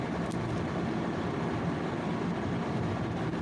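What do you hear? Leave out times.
Air conditioner running with a steady low rumble.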